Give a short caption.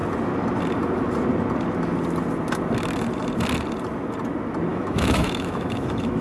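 Alfa Romeo Giulia Veloce's 2.2 turbodiesel four-cylinder and its tyres heard from inside the cabin while driving: a steady engine hum and road noise.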